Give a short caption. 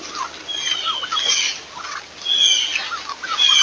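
Wild turkeys foraging in dry leaf litter.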